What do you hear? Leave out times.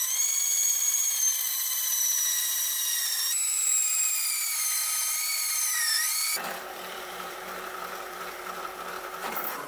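Drill press boring holes through a metal piece.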